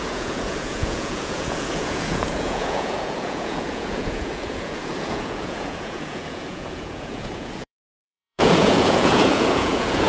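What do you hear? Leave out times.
Ocean surf breaking and washing over the rocks at the foot of a sea cliff, a steady rushing noise.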